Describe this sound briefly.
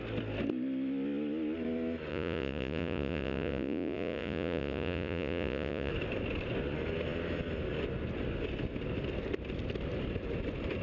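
Enduro dirt bike's engine under hard riding, revving up and dropping back again and again for the first two-thirds.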